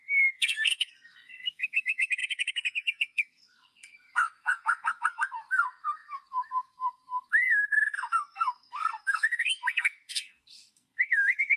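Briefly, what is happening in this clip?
White-rumped shama singing loudly: a varied run of whistled phrases, fast trills and rising and falling notes, broken by short pauses.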